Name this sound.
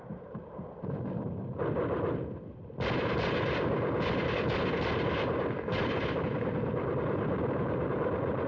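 machine gun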